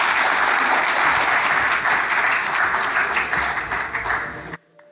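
Audience applauding in an auditorium, many hands clapping at once. It eases off slightly, then cuts off suddenly near the end.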